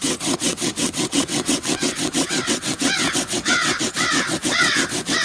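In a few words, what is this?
bird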